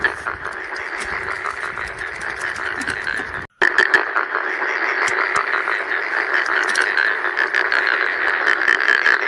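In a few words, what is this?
frogs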